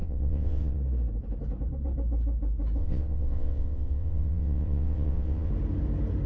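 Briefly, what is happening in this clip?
Heavy vehicle engine running under load, its pitch rising and falling as it revs and changes speed.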